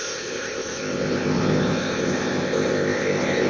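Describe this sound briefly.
Kolibri micro gas turbine engine for jet drones starting up on a test bench.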